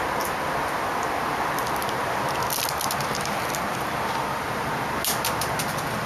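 A few light clicks and taps over a steady faint hiss, the sharpest one about five seconds in, as a small toy ball is handled and tossed across the carpet.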